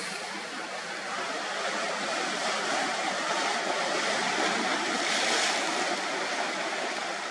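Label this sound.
surf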